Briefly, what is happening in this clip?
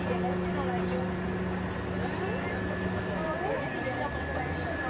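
Engine of an apron shuttle vehicle running as it drives.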